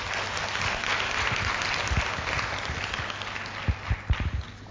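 Audience applauding, dying away about four and a half seconds in. A few dull thumps near the end, one of them the loudest sound.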